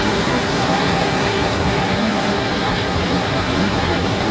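Large injection molding machine running, a steady mechanical hum with a couple of constant tones in it.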